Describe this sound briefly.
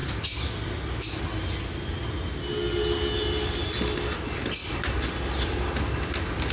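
Rose-ringed parakeet's claws and beak clicking and rattling irregularly on the wire bars of a cage.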